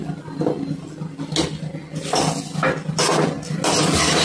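Metal spatula stirring and scraping dry peanut powder and spices around a metal kadai: a string of short, irregular scrapes, about half a dozen, busiest near the end, over a faint steady low hum.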